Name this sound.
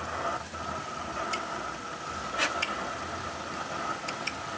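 blowlamp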